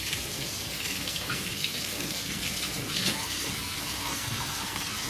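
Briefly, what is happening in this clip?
Kitchen tap running steadily into a stainless-steel sink, the stream splashing as strawberries are rinsed by hand under it.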